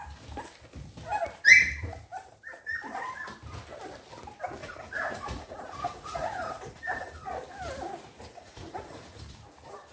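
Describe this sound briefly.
A litter of American Staffordshire Terrier puppies squeaking and whimpering as they jostle for the mother's teats while nursing.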